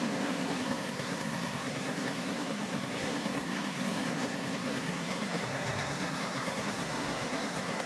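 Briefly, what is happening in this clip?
Single-stage snowblower's small two-stroke engine running steadily on its own.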